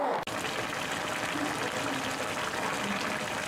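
Pork, sauerkraut and blood-sausage stew simmering in a wide pan, a steady bubbling that starts about half a second in.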